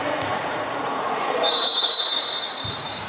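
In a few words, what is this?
whistle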